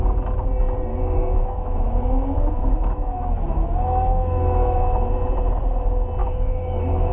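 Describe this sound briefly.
Caterpillar 289D compact track loader heard from inside the cab: the diesel engine runs steadily under load with a hydraulic whine whose pitch rises and falls as the bucket pushes fill dirt.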